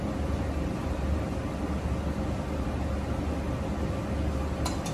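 Steady low background hum with a faint constant tone in it, and two short clicks near the end.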